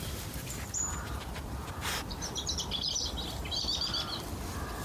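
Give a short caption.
Small birds chirping in short bursts, a handful of times, over a quiet outdoor background, with a couple of sharp clicks.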